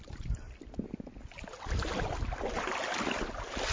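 Seawater sloshing and splashing with wind buffeting the microphone, turning louder and denser about two seconds in.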